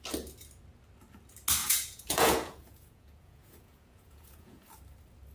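Handling noise: a faint short rustle, then two loud short rustles about half a second apart.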